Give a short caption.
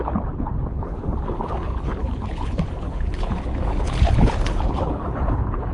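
Surfski being paddled through choppy sea: water rushing and slapping along the hull and the paddle blades splashing in and out with each stroke.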